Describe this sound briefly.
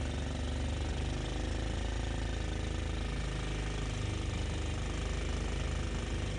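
Mud Skipper Twister mud motor with a worn-out 5 hp single-cylinder engine running steadily under load, pushing a flat-bottom jon boat.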